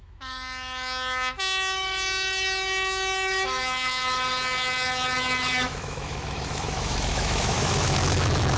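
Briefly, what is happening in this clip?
Locomotive two-tone horn sounding low, high.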